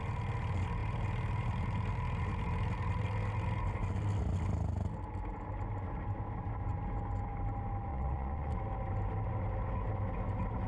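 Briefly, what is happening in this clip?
Harley-Davidson Road Glide's V-twin engine running steadily under way, with wind and road noise on the helmet-mounted GoPro's microphone. The high rush of wind drops and comes back a couple of times.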